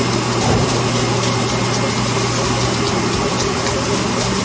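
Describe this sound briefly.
A steady low mechanical hum, with a few sharp knocks scattered through it.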